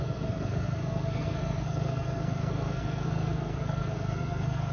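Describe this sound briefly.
Small motorcycle engine running steadily under way.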